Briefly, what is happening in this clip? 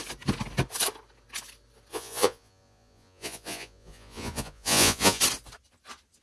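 Handling noises.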